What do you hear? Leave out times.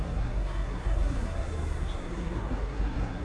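Busy city street traffic noise.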